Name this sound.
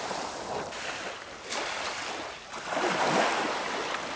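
waves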